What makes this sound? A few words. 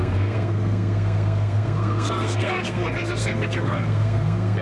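car engine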